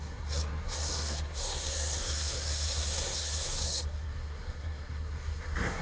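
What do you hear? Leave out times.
Aerosol can of spray adhesive hissing in a series of bursts.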